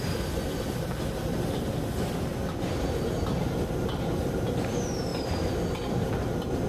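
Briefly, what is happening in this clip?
Stir-frying in a wok over a high-flame burner: a steady loud roar and sizzle, with a metal ladle scraping and tossing the food in the wok.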